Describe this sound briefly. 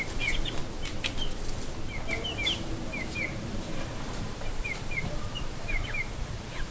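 Baby chicks peeping: short high chirps scattered throughout.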